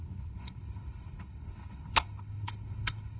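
A steel spanner clicking against a socket tool as it is worked onto a nut: three sharp metal clicks a second or two in, over a steady low hum.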